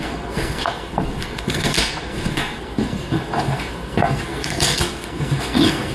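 Kitchen knife roughly dicing garlic: irregular, separate taps and knocks, about one or two a second, the loudest about two seconds in and near the end.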